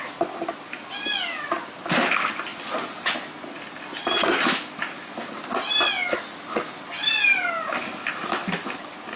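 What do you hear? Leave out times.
A kitten mewing over and over, short high calls that fall in pitch, with scattered knocks and scrapes from the kitten moving about in a cardboard box.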